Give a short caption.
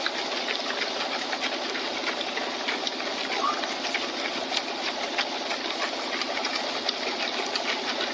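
Footsteps of a large pack of runners on an asphalt road: many shoes striking the pavement at once, a dense, steady stream of quick overlapping taps.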